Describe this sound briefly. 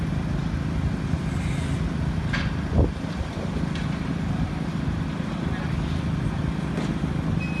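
Outdoor street noise with vehicle engines running: a steady low engine hum under general outdoor noise, with a few sharp knocks.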